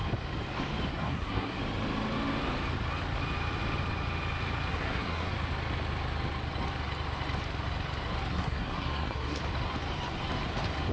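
Steady low rumble of a vehicle's engine and tyres as it drives along an unpaved, potholed dirt road.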